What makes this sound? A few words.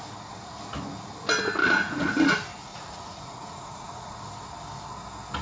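pot lid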